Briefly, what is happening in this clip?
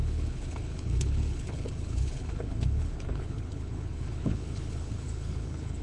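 Hyundai Terracan SUV pushing through overgrown brush off-road, heard from inside the cabin: an uneven low engine and drivetrain rumble, with scattered clicks and scrapes as branches and leaves brush against the body and windshield.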